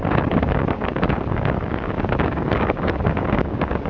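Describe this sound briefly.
Wind buffeting the camera microphone of a motorcycle riding along a gravel road, mixed with the bike's engine and the tyres on loose gravel, a steady rushing noise with constant fine crackle.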